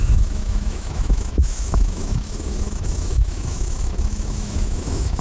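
A hand rubbing across the glass of an interactive touchscreen while erasing, with a few faint knocks. A steady hiss and a faint hum sit underneath.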